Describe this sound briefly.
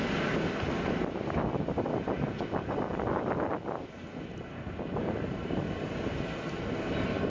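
Lifting machinery of a steel bascule railway bridge running as the leaf moves: a steady mechanical rumble and hum.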